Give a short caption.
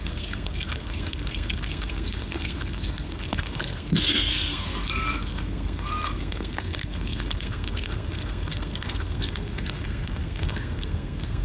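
Quokka chewing and biting leaves up close: faint munching with a few sharp, crisp crunches scattered through.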